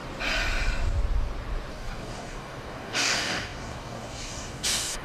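Keihan 6000 series electric train rumbling low beside the platform, with four short hisses of released air from its brake equipment, about half a second in, midway, and twice near the end, the third the sharpest.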